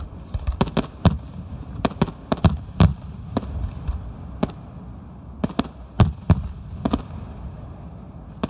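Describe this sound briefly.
Aerial fireworks bursting one after another.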